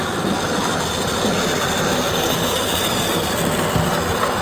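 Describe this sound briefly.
Model railway train running on sectional track: a steady rolling rumble of the locomotive's motor and the Spantenwagen coaches' wheels on the rails, with scattered small clicks.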